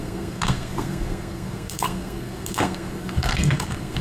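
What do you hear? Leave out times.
Computer keyboard typing, faint, with keystrokes coming in short irregular runs and pauses between them.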